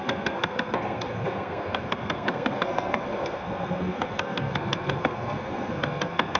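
Carving chisel being struck by a mallet as it cuts into a hardwood relief panel: quick, even, sharp taps at about five a second, over a steady background noise.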